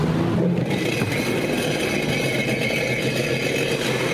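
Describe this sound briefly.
Sea-Doo personal watercraft's engine and jet pump running with water rushing as it rides up onto a floating dock.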